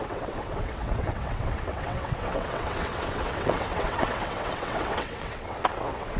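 Wind rushing over the microphone, a steady roar strongest in the bass, with a couple of short sharp clicks near the end. The sound then cuts off suddenly to total silence about six seconds in.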